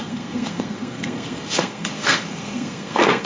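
Tarot cards being handled and laid down on the table: a few crisp card flicks and slaps, the sharpest about two seconds in, with a small cluster of softer ones near the end.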